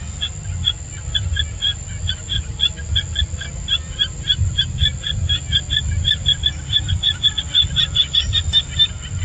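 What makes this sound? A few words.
animal call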